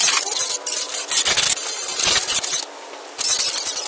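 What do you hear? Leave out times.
Concrete blocks clinking and knocking against each other as they are handled and stacked, with several sharp hard hits over outdoor background hiss.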